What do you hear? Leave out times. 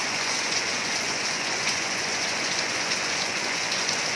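Heavy rain falling steadily: an even, unbroken hiss of dense drops.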